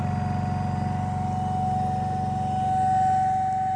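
Electric air pump running steadily, inflating the air beams of an inflatable tent: a low motor hum with a constant whine on top, swelling a little about three seconds in.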